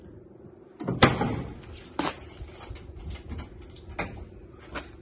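Slide-out plywood cargo tray in a pickup bed: the lid of its hidden storage compartment shuts with a sharp knock about a second in, followed by several smaller clicks and knocks as the tray's handle and latch are worked.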